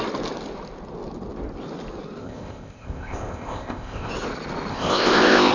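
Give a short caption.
Traxxas E-Revo 2.0 brushless electric RC monster truck driving on loose sand and gravel.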